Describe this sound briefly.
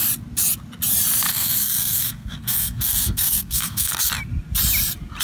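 Aerosol chain wax sprayed onto a dirt bike's drive chain.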